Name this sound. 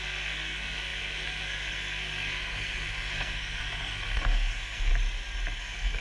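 fire engine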